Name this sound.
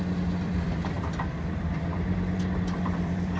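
truck engine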